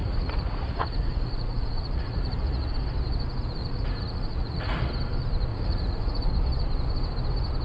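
Insects calling in the field as one steady, fast-pulsing high trill, over a continuous low rumble. A few faint clicks are heard, one about a second in and one a little past the middle.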